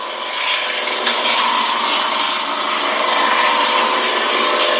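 A steady engine running, with a dense even hum that slowly grows louder from about a second in, heard through the narrow, thin sound of a phone live stream.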